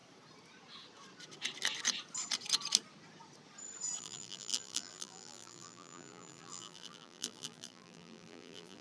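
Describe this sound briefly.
Nile tilapia being scaled and cut on a boti, a fixed curved blade.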